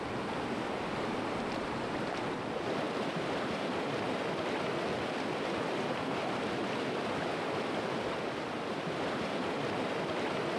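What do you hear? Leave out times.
Rushing river water, a steady loud rush.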